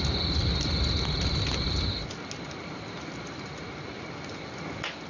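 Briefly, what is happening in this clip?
Steady high trill of crickets.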